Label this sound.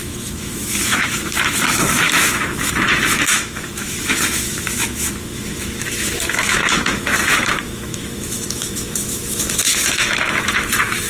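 newspaper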